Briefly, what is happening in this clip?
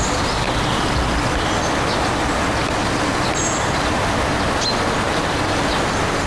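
Steady background hiss with a few faint clicks.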